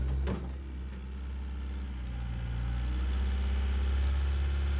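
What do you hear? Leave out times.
John Deere 323D compact track loader's diesel engine running hard, its pitch rising and falling as the machine drives on its tracks and works the loader arms and bucket.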